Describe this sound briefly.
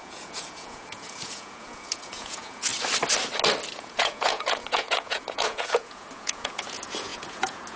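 Irregular clicks, knocks, rattles and short scrapes from the case and metal parts of a His Master's Voice portable gramophone being handled.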